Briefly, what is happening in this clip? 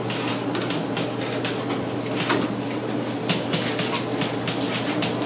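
Chalk on a chalkboard as words are written.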